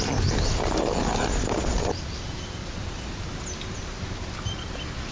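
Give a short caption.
Long-handled ladle stirring thick, cooking pearl millet porridge in a clay pot: scraping against the pot with knocks and sloshing.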